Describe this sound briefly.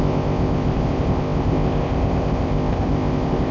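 Wind rushing over the microphone of a bike-mounted action camera, mixed with the steady running of a Honda CB500X's parallel-twin engine cruising along at constant speed.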